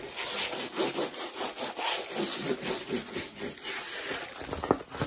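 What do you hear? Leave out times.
Paper wrapping and a rolled diamond painting canvas rustling and crinkling as they are unrolled and handled.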